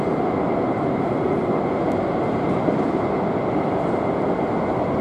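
Jet airliner engines running at taxi idle on an airport apron: a steady rumble with a thin high whine held on one pitch.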